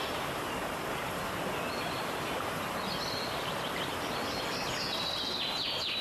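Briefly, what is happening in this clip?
A bird sings short, high trilled phrases again and again over the steady rush of a waterfall.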